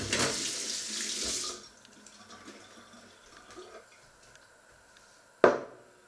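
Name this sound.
water tap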